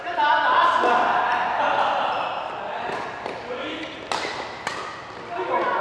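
Voices calling out in a large, echoing hall during a badminton rally, with two sharp racket hits on the shuttlecock about half a second apart near the end.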